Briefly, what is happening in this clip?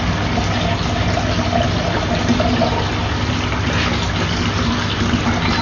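Steady trickling of running water.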